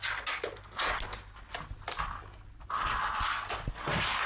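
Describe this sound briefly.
Cardboard carton scraping and sliding across a tiled floor as a cat shoves it along with its head, with scuffing paws and a few sharp knocks as the box bumps into things.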